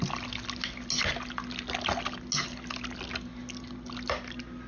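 Chopsticks and a spoon stirring pork intestines in a wet fermented-bean-curd marinade in a stainless steel bowl: wet squelching with irregular sharp clicks of the utensils against the bowl. A faint steady low hum runs underneath.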